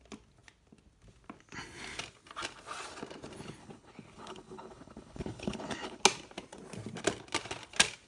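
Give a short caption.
Plastic Blu-ray case being handled: scattered clicks, taps and rustles as a disc is pressed on and lifted off its holder. A few sharp plastic clicks stand out.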